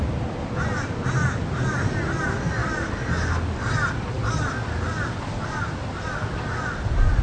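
A bird giving a long run of harsh, caw-like calls, about two to three a second, starting about a second in.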